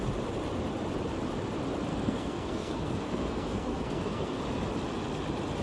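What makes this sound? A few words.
creek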